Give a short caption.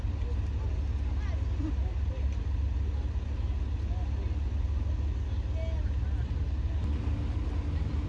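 Steady low rumble of idling vehicle engines and street traffic, with indistinct voices in the background.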